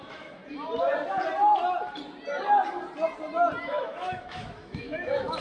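Voices calling and shouting across a sports hall during a basketball game, loudest in the middle, with the ball bouncing on the court floor now and then.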